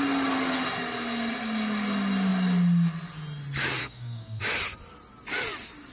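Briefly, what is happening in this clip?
CNC router spindle engraving a fibreboard sheet: a steady high whine with cutting noise.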